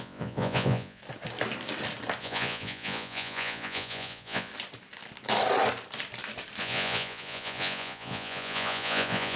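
Shipping packaging being handled and opened by hand: irregular crinkling and rustling with small clicks, a little louder about five and a half seconds in.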